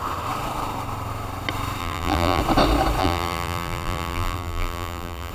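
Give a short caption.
Motorcycle engine running as the bike rides along.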